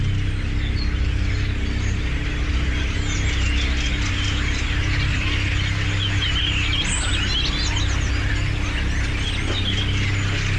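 A flock of birds chirping and chattering, many overlapping calls that grow denser and louder toward the middle, over a low steady drone.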